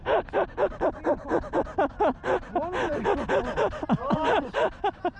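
Hearty laughter close to the microphone, a rapid unbroken string of short 'ha' bursts about four or five a second, with more laughter overlapping it around the middle.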